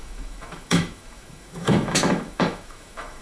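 Pneumatic nail gun firing nails into wooden ceiling trim: a sharp double crack near the end, the loudest thing here, after a few duller knocks and clunks of the gun and trim being pressed into place.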